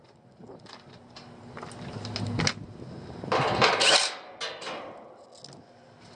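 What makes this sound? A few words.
footsteps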